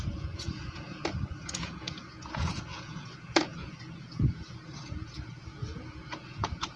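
Handling noise as a flashlight is turned over in the hands: scattered light clicks and taps, the sharpest a little under three and a half seconds in, over a low rumble.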